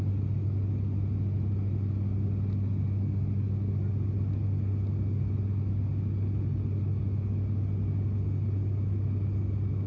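Steady, deep drone of an ATR 72-600's Pratt & Whitney PW127M turboprop and six-blade propeller, heard from inside the cabin in flight. The level and pitch hold constant.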